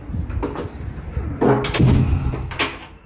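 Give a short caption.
Wrought-iron grille door being pushed shut: scattered metallic clicks and knocks.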